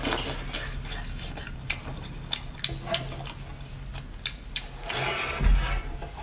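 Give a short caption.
Close-miked eating sounds: wet chewing and lip smacking on spicy seafood.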